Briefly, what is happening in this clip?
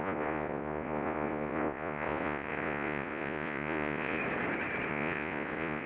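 Steady wind noise buffeting the microphone of a camera on a bicycle riding along a path, with no pauses.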